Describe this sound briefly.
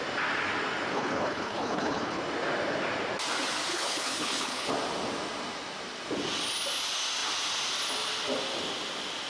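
The Sir William Prescott triple-expansion steam pumping engine running: a steady hiss of steam with the mechanical noise of its moving rods and crossheads and a few sharp knocks.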